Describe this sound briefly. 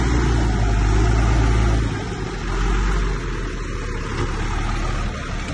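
Heavy diesel earthmoving machinery running and working under changing load, its low engine drone rising and falling, with several brief sharp bursts along the way.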